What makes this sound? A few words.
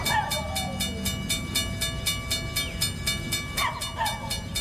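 crossing bell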